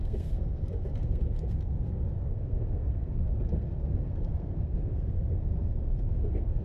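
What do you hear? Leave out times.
EuroCity passenger train running at speed: a steady low rumble of the wheels on the track.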